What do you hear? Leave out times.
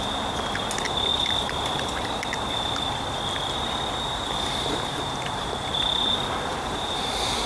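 Crickets chirping in a continuous high, pulsing trill.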